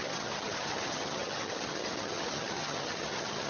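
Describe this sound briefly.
Heavy rain pouring steadily, a dense, even rush of water with no breaks.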